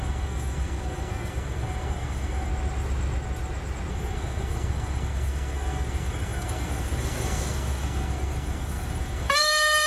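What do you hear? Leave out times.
State Railway of Thailand GE 'GEA' class diesel-electric locomotive (CM22-7i) idling with a steady low rumble and a faint high whine.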